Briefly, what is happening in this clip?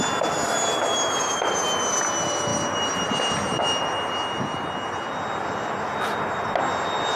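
70 mm electric ducted fan of a Parkzone Habu RC jet flying overhead: a high whine over a rushing hiss.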